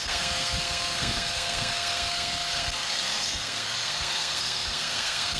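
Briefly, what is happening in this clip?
Angle grinder running steadily, its disc grinding against stone with a rasping hiss over a constant motor whine.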